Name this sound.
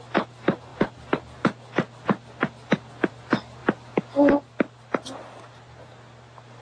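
patting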